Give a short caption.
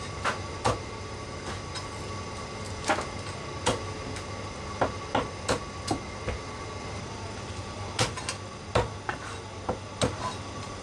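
Heavy Chinese cleaver chopping cooked chicken on a thick round wooden chopping block.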